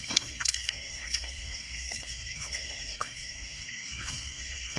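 Night-time chorus of crickets and other insects, a steady high-pitched trilling. A few short sharp clicks come in the first second or so.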